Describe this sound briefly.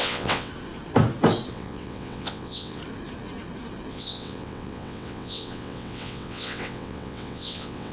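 Two people tussling on a bed: clothes and bedding rustle, with a few thumps.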